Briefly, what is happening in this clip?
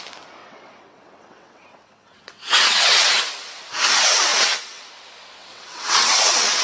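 Sky Ultra 160g Category 3 firework rockets fired one after another.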